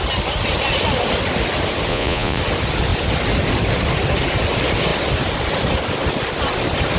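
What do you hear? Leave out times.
Seljalandsfoss waterfall's steady rush of falling water, with wind buffeting the microphone in low gusts.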